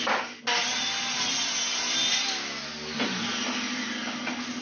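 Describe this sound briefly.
Handheld electric circular saw cutting through a plywood sheet.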